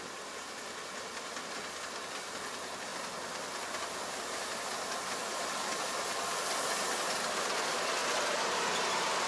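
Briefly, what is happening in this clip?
Kubota ER470 combine harvester running as it cuts flattened rice, its engine and threshing machinery growing louder as it comes closer.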